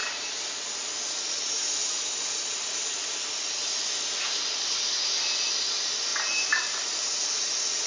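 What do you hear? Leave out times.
Steady hiss of steam escaping from the open cylinder drain cocks of the RSH-built National Coal Board No.49 saddle-tank steam locomotive as it moves slowly.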